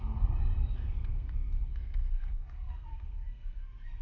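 High-pitched girls' voices calling and cheering with a few sharp claps, over a loud low rumble on the microphone that starts a moment in.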